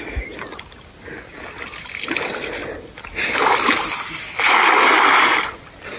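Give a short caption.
A hand-thrown cast net (atarraya) hitting the water.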